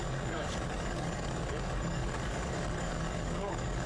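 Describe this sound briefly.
Steady loud rush of jet engine and airflow noise on a Boeing 777 flight deck, with a low hum under it and a thin high whine.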